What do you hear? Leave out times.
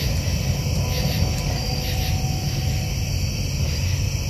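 Steady low industrial rumble from a metal-casting plant running at night. Night insects chirp over it in a regular pulse.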